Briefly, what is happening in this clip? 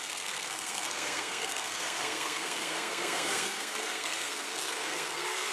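Many demolition derby cars' engines running at once, revving up and down in overlapping, wavering pitches as the cars manoeuvre and push into one another.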